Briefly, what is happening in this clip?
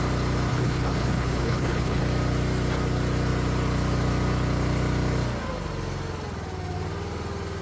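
Small gas engine of a 28-ton log splitter running steadily, its note dipping briefly a few times.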